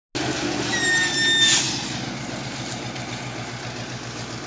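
ZIL-131 army truck's V8 petrol engine running with a low throbbing hum as the six-wheeler drives through mud. About a second in, a high steady squeal lasts under a second and ends in a short loud hiss.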